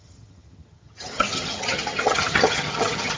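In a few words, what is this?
faucet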